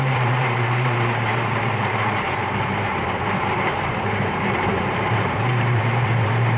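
Countertop blender running steadily at full power, pureeing whole fresh tomatoes and habanero peppers with no added water.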